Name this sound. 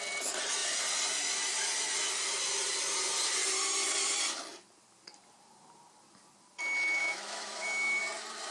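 toy robot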